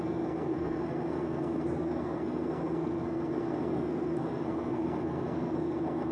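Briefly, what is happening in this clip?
Boeing 737 cabin noise in flight: a steady turbofan engine drone with a strong low hum over rushing airflow, unchanging throughout.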